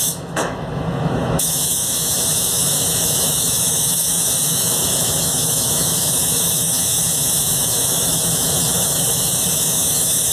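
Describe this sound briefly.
Anest Iwata Classic Plus gravity-feed spray gun hissing steadily as compressed air atomises paint onto a car panel.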